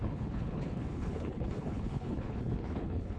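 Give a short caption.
Wind rushing over the microphone of a GoPro carried on a racing bicycle at speed: a loud, steady rumble of buffeting noise.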